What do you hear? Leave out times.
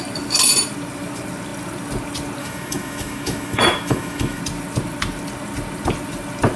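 Metal kitchen utensils clinking and knocking against pots and dishes.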